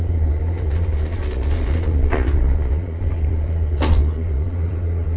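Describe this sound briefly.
Passenger elevator car travelling in its shaft: a steady low rumble with scattered clicks and knocks.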